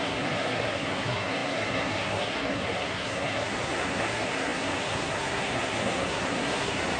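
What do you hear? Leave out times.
Heavy rain falling in a steady downpour.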